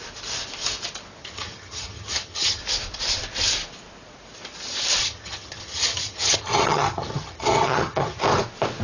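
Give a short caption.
Tissue pattern paper rustling as it is smoothed over fabric.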